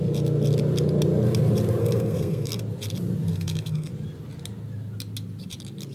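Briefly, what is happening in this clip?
A small hooked scorp scraping and paring the broken end-grain face of a wooden Stanley No. 2 plane tote: many short, faint scratchy strokes as the joint surface is hollowed out.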